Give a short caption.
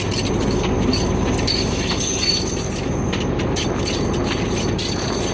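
Train rolling along the track: a steady rumble of wheels on the rails, with a thin high-pitched tone from the wheels above it.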